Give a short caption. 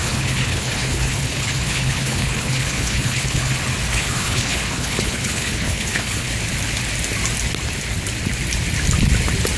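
Rainwater running down an aluminum fleur-de-lis link rain chain and splashing at its foot: a steady wash of water with scattered small drip ticks.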